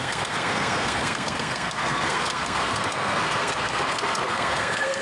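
Miniature-railway carriages rolling past close by, their small steel wheels making a steady rumble on the track with frequent irregular clicks over the rail joints. A brief steady high tone sounds near the end.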